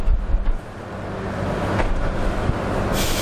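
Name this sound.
room noise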